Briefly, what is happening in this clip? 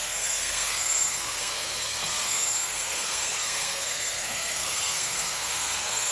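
Dyson hair styler blowing air with a steady, even rushing hiss while drying a strand of hair.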